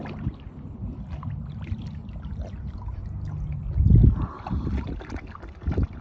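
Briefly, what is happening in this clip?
Muddy dam water sloshing and lapping around a horse as it wades chest-deep.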